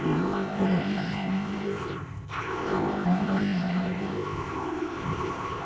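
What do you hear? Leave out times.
KitchenAid mini immersion blender running down in a metal tumbler, blending blueberries, yogurt and milk into a smoothie.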